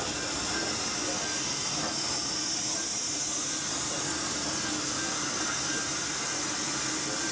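Steady hiss of steam from a narrow-gauge steam locomotive standing in steam on a turntable while it is turned.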